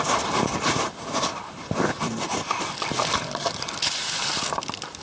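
Rustling and scraping with many small irregular clicks, as dusty things are handled and moved.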